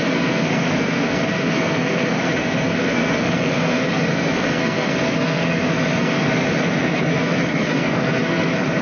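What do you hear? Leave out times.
Helicopter in steady cruising flight, heard from inside the cabin: continuous, loud engine and rotor noise with a steady whine running through it.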